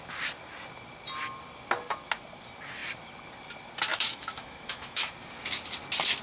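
Scattered light clicks, taps and knocks of hand tools and scrap wood being handled and set down on concrete, with brief rustles; the sharpest knocks come in a cluster in the second half.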